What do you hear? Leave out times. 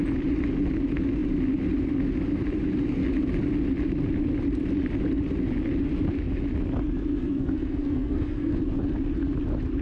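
Mountain bike ridden on a gravel road, heard from a camera mounted on the bike: a steady, loud rush of wind on the microphone mixed with the rumble of knobby tyres on gravel.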